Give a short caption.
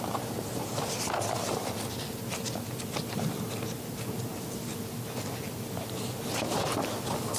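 Thin Bible pages rustling and flicking as they are leafed through by hand.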